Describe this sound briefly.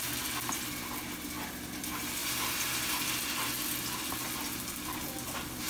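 Potato pancake batter sizzling in hot oil in a stainless steel frying pan as spoonfuls are dropped in one after another.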